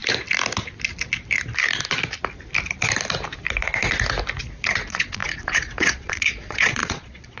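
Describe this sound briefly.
A cat chewing and crunching food.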